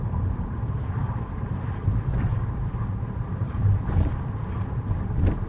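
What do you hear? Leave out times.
Car driving along a town road, heard from inside the cabin.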